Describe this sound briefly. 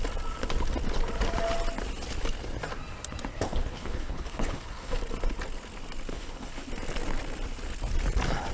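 Electric mountain bike ridden fast along a dirt singletrack: continuous tyre noise and a low rumble, with frequent short rattles and clicks as the bike goes over bumps.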